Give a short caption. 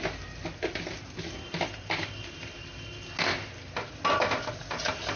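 A ladle clinking and scraping in a pan of sugar syrup while the syrup is tested for its ball consistency, with light water sounds.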